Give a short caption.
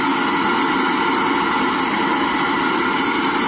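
SuperFlow flow bench running flat out, pulling air through a Mopar M1 intake manifold at about 28 inches of water and 350 cfm: a loud, steady rush of motor and air that never changes.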